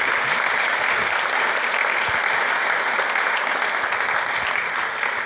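Audience applauding, a dense, steady clatter of many hands clapping.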